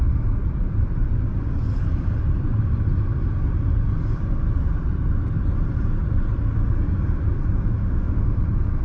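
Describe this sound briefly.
Steady low rumble of tyres and engine heard inside a car driving at speed.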